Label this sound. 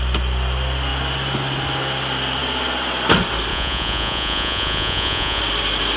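car engine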